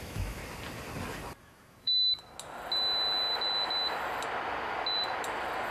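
Electric cooktop's touch controls beeping as the heat is set: one short beep about two seconds in, a longer run of beeps a second later, and one more short beep near the end. A steady hiss comes in just after the first beep.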